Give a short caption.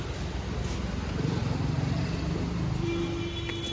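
Street traffic.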